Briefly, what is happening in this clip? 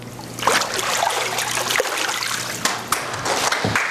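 Church congregation applauding.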